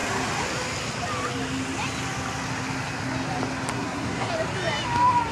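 Distant children's voices calling and shouting over a steady hiss of splashing water. One voice rises louder near the end.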